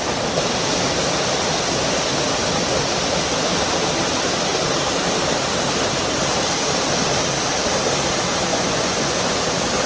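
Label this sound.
waterfall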